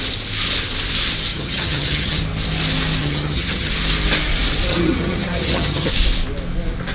金城二路, East Dist., Hsinchu City - Mahjong
A group of people are playing mahjong, traffic sound, Binaural recordings, Sony PCM D100+ Soundman OKM II